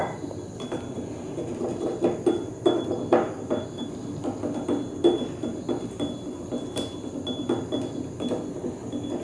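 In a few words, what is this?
glassware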